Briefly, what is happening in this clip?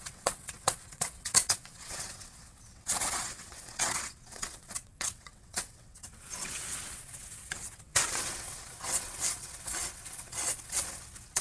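A machete chopping through dry salak palm fronds and stems, with dry leaves crackling and rustling as the cut fronds are pulled away. Irregular sharp chops and crunches throughout.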